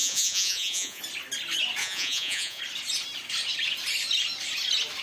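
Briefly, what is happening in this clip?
A flock of budgerigars chattering together: dense, overlapping chirps and warbles with no pauses.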